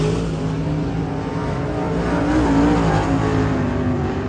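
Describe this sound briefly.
Dirt-track race car engine at full throttle on a timed qualifying lap.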